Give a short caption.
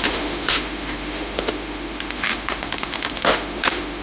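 Packaging being handled and opened: scattered taps and scrapes on cardboard.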